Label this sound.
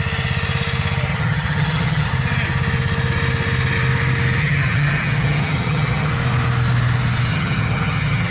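tractor engine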